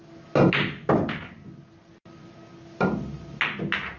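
A pool cue tip striking the cue ball, then sharp clacks of the balls colliding and knocking. A second shot near the end gives another strike and two quick clacks.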